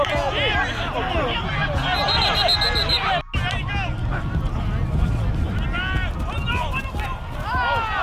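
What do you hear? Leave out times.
Overlapping voices of people talking and calling out.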